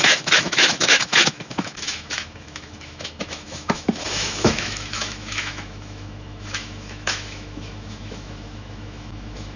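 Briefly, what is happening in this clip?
A parcel being packed by hand into a cardboard box.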